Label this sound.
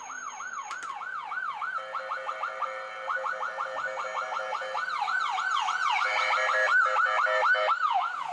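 ambulance siren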